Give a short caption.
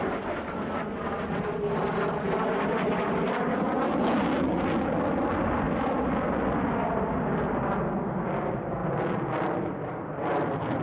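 CF-18 Hornet fighter jet's twin General Electric F404 turbofans as the jet passes overhead and climbs away.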